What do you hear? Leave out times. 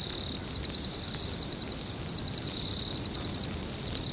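Looped night ambience.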